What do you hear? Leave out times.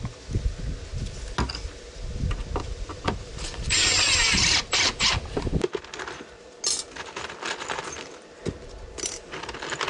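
Metal hinge hardware and tools handled on a plywood lid, making scattered clinks and knocks.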